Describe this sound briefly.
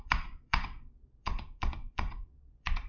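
Typing on a custom keyboard with Zeal Clickiez clicky switches in a 3D-printed PLA case: quick, uneven runs of very loud, sharp key clicks. The hollow printed case acts a little like a loudspeaker.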